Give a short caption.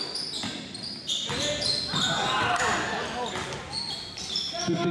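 Basketball game in a gymnasium: a basketball bouncing on the hardwood court, with players and spectators shouting and calling out, echoing around the hall.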